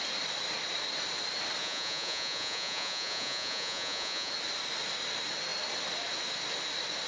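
Billet continuous casting machine in operation: a loud, steady hissing roar with a thin high whine on top, as the red-hot strand is cooled amid steam.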